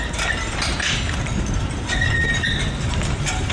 Wannsee Berlin, marina, sailing boats, ringing rigs, a thunderstorm is approaching
(SD702, Audio Technica BP4025)